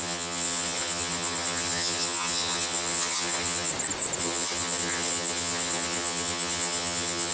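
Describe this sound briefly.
Outdoor insect chorus, a steady high-pitched pulsing trill.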